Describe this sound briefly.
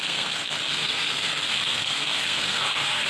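Masala-coated fish steaks shallow-frying in oil in a nonstick pan.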